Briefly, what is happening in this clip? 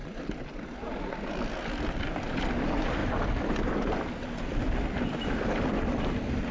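Mountain bike rolling along a dirt and gravel trail: tyre noise and wind rumble on the camera microphone, with scattered clicks and rattles from the bike over the rough ground.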